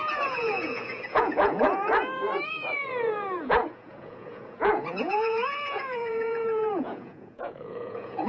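A cat yowling and a dog barking and howling in turn: three long cries that rise and fall in pitch, with a few short sharp barks between the first two cries.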